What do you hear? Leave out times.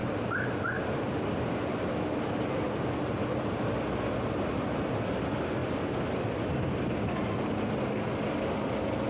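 Road traffic: a box truck and cars driving past on the street, a steady rush of engine and tyre noise.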